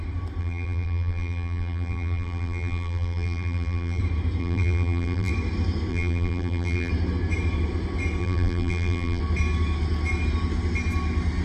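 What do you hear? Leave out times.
Caltrain train approaching the station: a steady low rumble.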